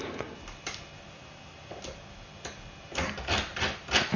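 Computer mouse clicking: a few single clicks spaced out, then a quick run of clicks starting about three seconds in.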